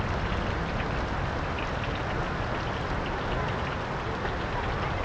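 Heavy rain falling steadily on a paved road: a dense, even hiss dotted with the fine ticks of individual drops.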